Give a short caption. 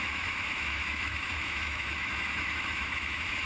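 Steady rush of wind and road noise picked up by a camera moving along an asphalt road, unchanging throughout.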